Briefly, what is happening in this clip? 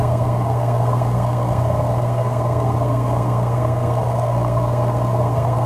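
Aquarium water circulation running: a steady splashing, trickling water noise over a constant low hum.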